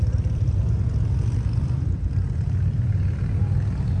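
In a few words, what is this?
motorcycle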